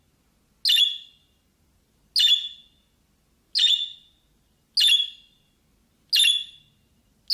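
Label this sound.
budgerigar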